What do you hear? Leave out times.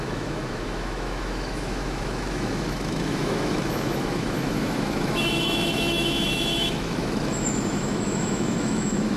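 City motorbike traffic heard while riding on the back of a motorbike: steady road and engine noise.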